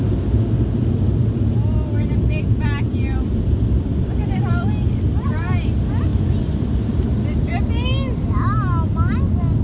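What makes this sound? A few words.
car wash dryer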